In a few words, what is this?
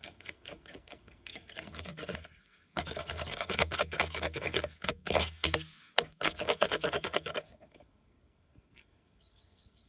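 drill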